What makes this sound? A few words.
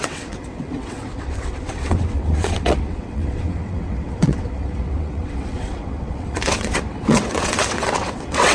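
crinkly material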